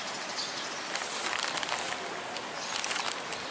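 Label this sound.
handling noise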